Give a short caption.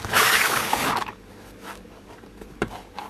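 Copper rifle bullets clicking against each other and the table, and cardboard bullet boxes being picked up and handled.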